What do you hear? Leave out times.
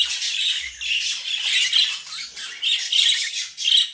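Budgerigar warbling.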